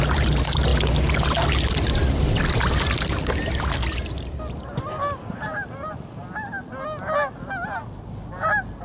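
Kayak paddling on a calm lake: paddle strokes with water splashing and dripping over a low rumble. About halfway through this gives way to geese honking repeatedly, in short bursts that come faster near the end.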